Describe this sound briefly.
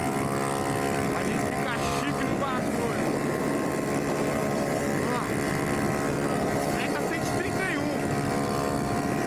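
Yamaha Factor 150's single-cylinder four-stroke engine running at steady high revs at highway speed near the bike's top speed. Short high chirps come and go over it.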